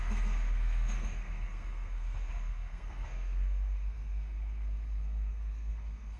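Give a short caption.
Taiwan Railway CMB-37 catenary maintenance vehicle passing on the tracks and moving away.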